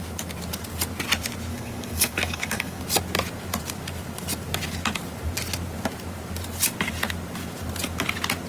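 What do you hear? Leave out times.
Tarot cards being dealt and laid down one by one on a cloth-covered table: irregular light clicks and taps of card stock.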